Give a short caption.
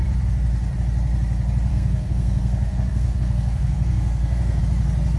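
Harley-Davidson V-twin motorcycle engine idling loudly and steadily just after being started.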